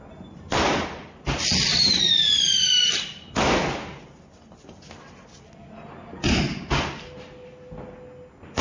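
Fireworks going off: about six sharp bangs, each trailing off. Between the first bangs a whistling firework falls in pitch for about a second and a half.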